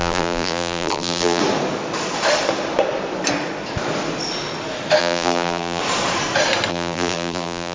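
Irregular metal clinks and knocks as pistons are slid into the cylinder bores of a Mercedes-AMG 63 V8 engine block, some with a short high ringing ping.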